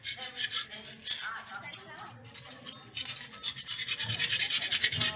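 Hand-held metal scraper scraping old paint off a painted wall in rapid repeated strokes, densest in the second half. Voices are heard faintly behind it.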